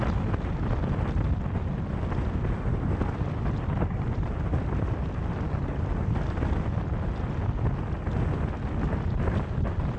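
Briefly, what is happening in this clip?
Steady wind rushing over the microphone, mixed with the road and tyre noise of a car driving at speed.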